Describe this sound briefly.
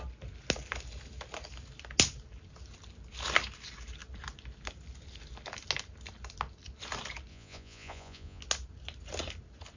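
Hands stretching, folding and squeezing a thick white slime with small bits mixed in, giving irregular soft crackles, pops and tearing sounds. A few sharper pops stand out.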